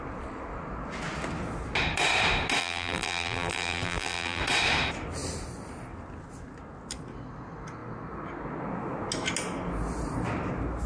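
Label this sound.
hammer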